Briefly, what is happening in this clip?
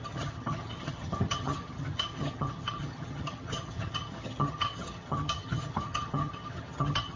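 Wooden pestle and metal spoon knocking, scraping and clinking in a terracotta mortar as shredded green papaya salad is bruised and tossed.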